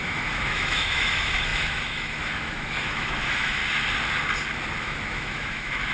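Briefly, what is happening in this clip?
Wind rushing over a body-worn GoPro's microphone high up on a parasail: a steady hiss with a low, even drone underneath.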